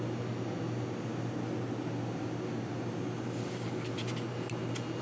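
Steady low room hum, like an air conditioner or fan, with a few light clicks in the last couple of seconds as the revolver is handled.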